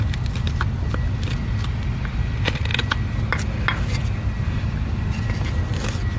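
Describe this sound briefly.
Knife whittling a wooden spoon blank: scattered light scrapes and clicks as the blade cuts and shaves the wood.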